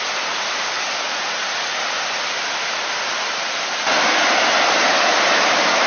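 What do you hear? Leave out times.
Steady rush of water in a mountain stream.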